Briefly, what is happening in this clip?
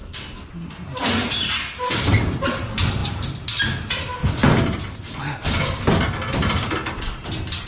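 Irregular knocks, scrapes and thuds as a heavy salvaged item is shoved and wrestled into a vehicle. A man's straining, voice-like grunts are mixed in.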